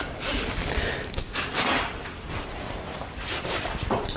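Rustling and soft clicks of a hunting backpack's straps and hip-belt buckle being handled and adjusted while it is worn.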